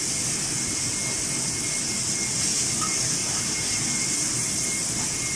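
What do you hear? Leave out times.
Steady mechanical roar of commercial kitchen ventilation and equipment running, with a faint steady high-pitched whine.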